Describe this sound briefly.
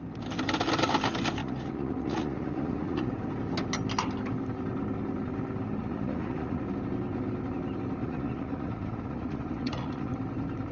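Boat motor running steadily at low speed.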